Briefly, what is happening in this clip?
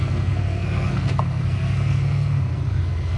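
Off-road rock-racing vehicle's engine revving hard and continuously, its pitch rising and falling with the throttle as it climbs over rocks.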